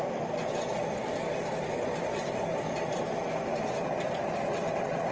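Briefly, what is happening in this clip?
Fuel pump dispensing into a pickup truck's tank: a steady, even whirring rush of fuel flowing through the nozzle.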